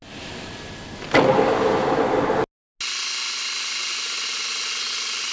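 Manual metal lathe spinning a metal workpiece and cutting it, heard in two short stretches with a brief gap between them. The first grows louder, with a sudden jump about one and a half seconds in. The second is a steady high-pitched cutting hiss.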